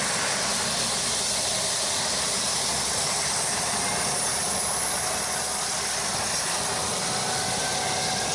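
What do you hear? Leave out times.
Kazan Ansat air-ambulance helicopter's twin turboshaft engines and rotors running up on the ground before takeoff.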